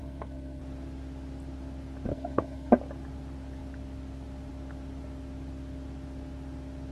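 Steady low mains hum of reef aquarium pumps and equipment. About two seconds in comes a quick run of four or five sharp clicks, the last one the loudest.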